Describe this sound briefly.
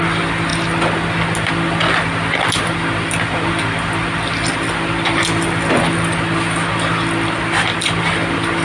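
Occasional short smacks and clicks of a man eating chicken with his fingers, picking scraps and bones off a plate, over a steady low hum.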